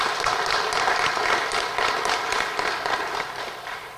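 Fairly faint applause: many hands clapping, tapering off and dying away near the end.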